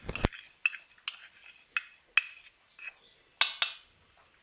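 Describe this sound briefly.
Steel spoon clinking and scraping against a small bowl and a steel dish as cooking oil is scraped out into flour.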